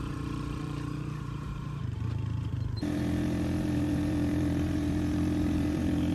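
A vehicle engine running steadily. About two and a half seconds in, the sound cuts abruptly to a louder, even engine running at a steady pitch.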